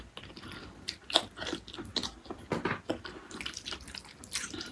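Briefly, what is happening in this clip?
Close-miked eating of beef tendon curry: wet, sticky biting and chewing of gelatinous tendon, mixed with squelching as fingers tear the curry-coated tendon off the bone. Many irregular sharp wet clicks throughout.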